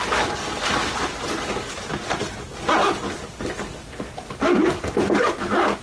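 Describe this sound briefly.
Clear plastic zippered travel bag for makeup and jewelry being packed and zipped.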